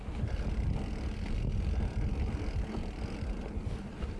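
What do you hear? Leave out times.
Wind buffeting the action camera's microphone as a Specialized Fuse mountain bike rolls along a dirt singletrack, with irregular low thumps and rumble from the tyres and bike going over bumps.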